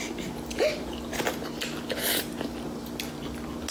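Close-up chewing and mouth sounds of people eating fried fish tacos: soft wet chewing with small lip smacks and clicks. One sharp click near the end is the loudest sound.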